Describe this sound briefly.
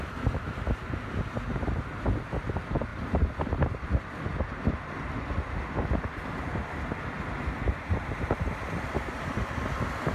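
Road noise from inside a moving car, with wind gusting on the microphone.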